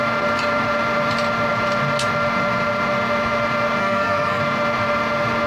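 Steady electrical hum made of several fixed tones, with a few faint clicks as a mobile phone is handled and its back cover is fitted.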